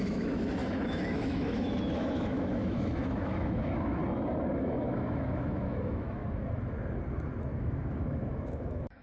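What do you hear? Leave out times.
Jet engines of a pair of fighter jets flying overhead.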